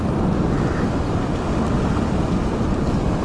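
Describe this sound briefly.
Strong storm wind buffeting the microphone: a loud, steady, low rumbling rush.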